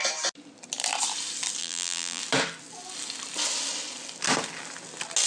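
Egg frying in a hole cut in a slice of bread on a hot griddle, crackling and sizzling. There are sharp knocks about two and a half and four and a half seconds in, and a loud burst of hiss near the end.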